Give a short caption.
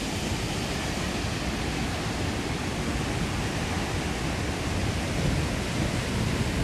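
Steady roar of a large waterfall, rushing water and spray with no break.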